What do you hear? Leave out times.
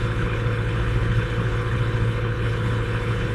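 Grumman AA-5A Cheetah's four-cylinder Lycoming O-320 engine and propeller droning steadily, heard from inside the cabin while the plane descends to land.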